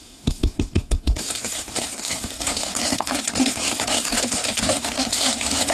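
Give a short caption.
A wire whisk beating eggs and sugar in a glass mixing bowl: a quick run of strokes.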